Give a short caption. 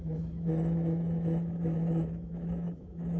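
Skyline luge cart rolling down its concrete track.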